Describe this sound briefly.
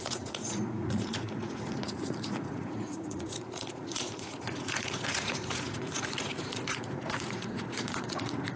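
Thin clear plastic crinkling and rustling in quick, scattered bursts as photocards are slid into plastic sleeves and the pockets of a photocard binder, with small clicks and scrapes of card against plastic.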